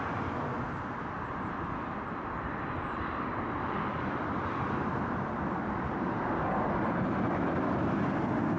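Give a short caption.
Airbus A320's twin jet engines at climb thrust just after take-off, a steady jet noise that grows louder as the airliner climbs out overhead.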